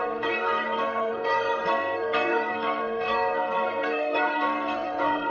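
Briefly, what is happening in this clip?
Swinging church bells of a three-bell peal ringing together.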